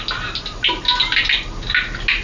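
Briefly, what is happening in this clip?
Hot deep-frying oil in a wok crackling with short, irregular spits and pops as the last fried rambutan fritters are lifted out, with oil dripping back from the strainer.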